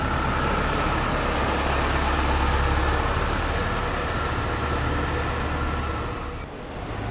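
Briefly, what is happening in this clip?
Keifuku Bus route bus running past.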